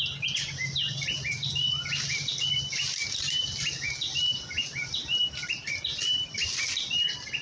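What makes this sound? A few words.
bird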